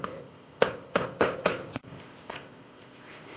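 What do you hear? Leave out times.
Stylus scratching and tapping on an interactive display board as a mark is written.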